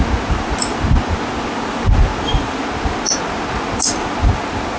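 Scattered small metal clicks and dull knocks from hands and tools working the throttle cable free from a Yamaha FZ FI's throttle body. The sharpest click comes about four seconds in.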